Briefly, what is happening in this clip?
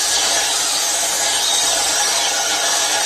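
Small benchtop belt sander running, with a piece of car coil spring steel held against the belt: a steady grinding hiss.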